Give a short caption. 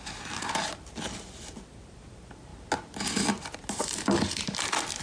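Small cardboard box being opened: a hobby knife slits its seal.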